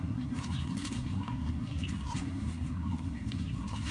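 Water hyacinth leaves rustling and swishing as someone wades and pushes through them, with short chirps repeating every second or so in the background.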